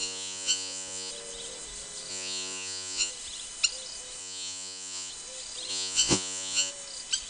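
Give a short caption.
Small birds chirping in short scattered calls over quiet outdoor background, with a faint wavering low tone coming and going.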